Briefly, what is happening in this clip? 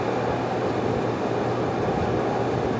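Whitfield Advantage/Profile 30 pellet stove running: its blowers force air through the burning pellets and out of the heat-exchange tubes, giving a steady whooshing hum with a constant low tone.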